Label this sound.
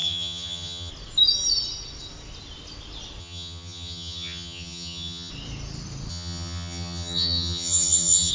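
bird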